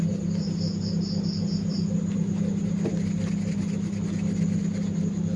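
An insect chirping: one high trill of about seven quick, even pulses about half a second in, over a steady low hum, with a faint click near the middle.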